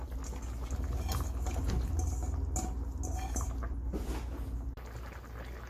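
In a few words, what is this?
simmering stew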